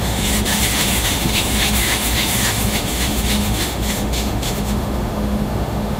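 Palms rubbing together as they roll a small cube of butter and almond-flour cookie dough (baci di dama) into a ball: a continuous dry rubbing that starts just after the beginning and dies away about four and a half seconds in.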